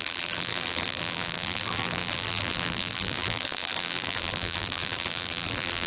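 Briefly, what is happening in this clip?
Komatsu hydraulic excavator demolishing a building: its diesel engine running steadily under continual crunching, cracking and clattering of splintering timber and sheet metal as the bucket tears into the debris.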